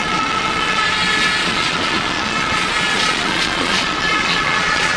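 Stadium crowd noise under a steady drone of many horns blown in the stands, holding a few constant notes.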